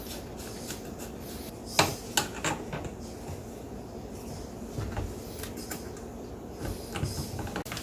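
A few scattered clicks and light knocks from a wrench and a brass hose fitting as a braided stainless steel feed line is tightened onto a dishwasher's water inlet valve, over steady room noise.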